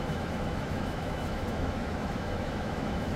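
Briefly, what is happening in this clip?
Steady droning hum of an airliner flight deck's ventilation and equipment-cooling fans.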